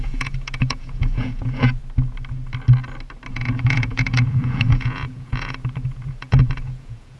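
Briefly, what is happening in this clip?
Handling noise from an action camera being moved and repositioned on a motorcycle: a string of irregular clicks and knocks with some rustling, over a steady low hum.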